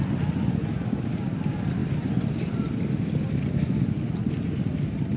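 Racecourse ambience: a steady low rumble with the hoofbeats of racehorses galloping and slowing on turf after the finish.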